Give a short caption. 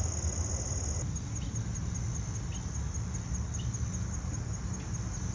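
Steady high-pitched chorus of insects buzzing continuously, its level stepping up and down a few times, over a low rumble.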